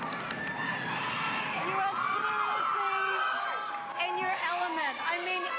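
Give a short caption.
Studio audience cheering and screaming, many high voices whooping over one another.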